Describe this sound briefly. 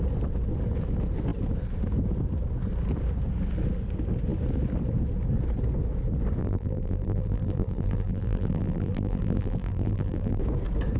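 Wind buffeting the microphone of a camera on a mountain bike ridden fast: a steady, loud, low rumble, with faint scattered clicks and rattles through it.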